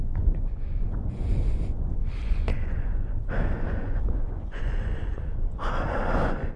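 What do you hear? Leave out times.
Wind rumbling on the camera microphone.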